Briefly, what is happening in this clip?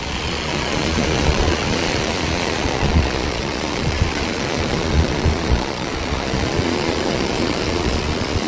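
Small Gulf surf washing up on a sandy beach, with wind gusting on the microphone.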